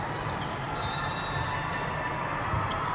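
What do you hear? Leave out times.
Indoor volleyball rally in a large echoing hall: a few ball contacts and short sneaker squeaks on the sport court over a steady murmur from the surrounding crowd.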